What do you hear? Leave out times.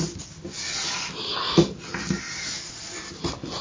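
Fingers rubbing along the fold of a sheet of A4 paper on a wooden table, pressing the crease flat: faint, intermittent rubbing and swishing strokes.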